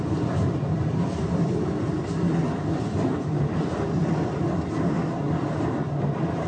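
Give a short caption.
Hokuso Railway electric commuter train passing close by, its wheels clattering steadily over the rail joints as the cars roll through.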